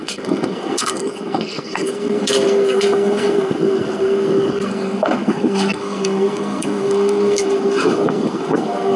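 Scattered metallic clinks and taps of wrenches and sockets on the cast-iron parts of an old diesel engine being taken apart, over a steady low hum.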